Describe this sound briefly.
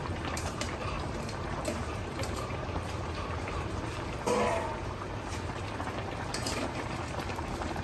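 Chicken and broth simmering in a wok, a steady bubbling with scattered light clicks.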